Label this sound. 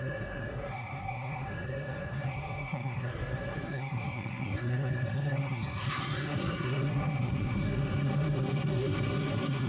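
train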